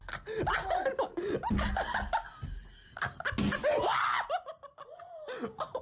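A group of people laughing hard and shrieking, starting suddenly about a quarter second in.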